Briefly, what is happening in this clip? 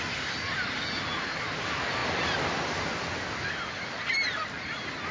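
Birds calling: a few short, curving cries over a steady rush of wind and sea.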